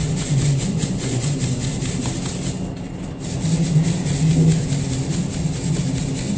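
Semolina being shaken through a metal mesh sieve into a steel bowl, a hand tapping the sieve's side: a rhythmic rustling hiss that pauses briefly about two and a half seconds in.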